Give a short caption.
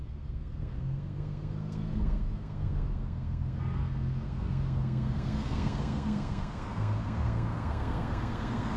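Street traffic.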